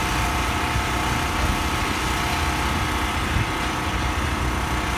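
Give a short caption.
Crane engine running steadily with a low rumble and a faint steady hum while it lowers a turret roof on its hook.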